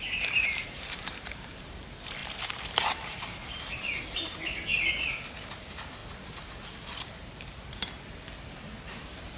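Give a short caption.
Small birds chirping in two short runs of calls, over scattered crackles and rustles of hands working dry soil and stem cuttings in a plastic basket.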